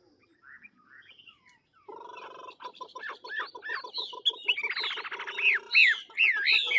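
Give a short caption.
Chinese hwamei (Garrulax canorus) singing loudly in three long bursts of fast warbling and trilled notes.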